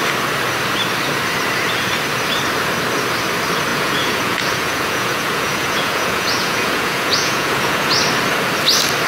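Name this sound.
outdoor ambience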